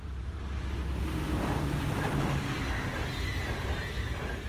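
NS ICMm electric intercity train passing the crossing at speed: the rush of wheels on rail and air swells to a peak about two seconds in, then fades as it goes by.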